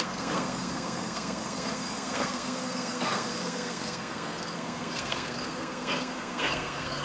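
Dodge WC62 6x6 truck's 230 flathead straight-six running steadily at low speed from some distance, with insects chirping in a rhythmic high pulse throughout.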